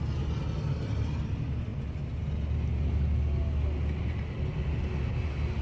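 Rapids water rushing and churning around a ride raft, heard from on board as a loud, steady noise with a deep rumble underneath.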